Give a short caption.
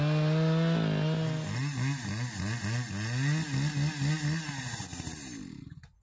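Gas chainsaw cutting into the trunk of a dead black cherry. The engine pitch repeatedly drops under load and climbs back up as the throttle is worked.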